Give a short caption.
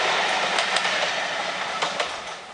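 Diesel locomotive passing under power with a loaded passenger train, its engine noise building as it comes near. As the coaches go by, their wheels clatter in quick clicks over the rail joints.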